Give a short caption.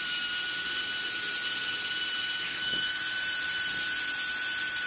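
A handheld power grinder carves wood, its pitch wavering under load.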